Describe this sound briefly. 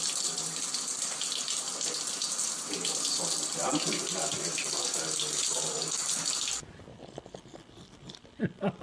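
Kitchen faucet running.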